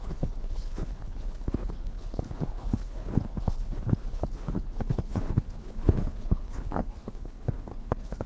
sonopoetic path, Maribor, Slovenia - walking poem
deep snow, walk, steps, sounds of winter clothes, spoken words